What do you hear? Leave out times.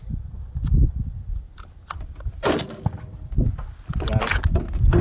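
Gunshots at an outdoor rifle range: a handful of sharp reports, about four of them loud.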